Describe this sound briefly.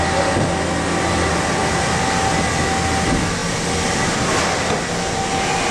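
Steady running noise of a powered-up CNC vertical machining center and the machine shop around it, with a thin steady whine.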